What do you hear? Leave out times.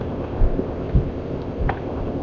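Sea water washing against an inflatable boat, with gusts of wind rumbling on the microphone and a few light clicks and knocks scattered through.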